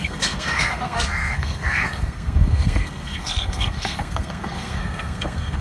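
A crow cawing three harsh times in the first two seconds, over a steady low rumble with a louder low thump near the middle.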